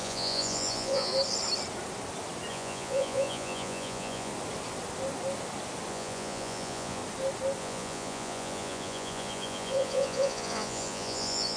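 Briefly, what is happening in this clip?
Summer forest ambience.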